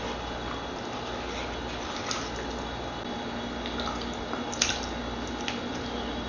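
Soft scraping and wet plops of canned pumpkin purée being scooped with a spatula from a measuring cup into a plastic mixing bowl, with a few light taps of the utensil; the sharpest tap comes about four and a half seconds in.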